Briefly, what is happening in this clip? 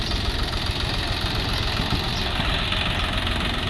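John Deere 5050 E tractor's three-cylinder diesel engine running steadily, working a front dozer blade to level soil.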